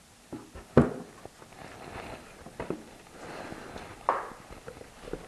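A wooden side panel being pressed by hand into its glued grooves in a cabinet carcass: a few light wooden knocks, the sharpest about a second in, with soft rubbing and handling noise between them.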